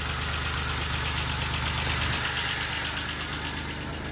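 1989 Dodge Caravan's 3.0-litre V6 idling steadily shortly after a cold start, with a light, even valve tick.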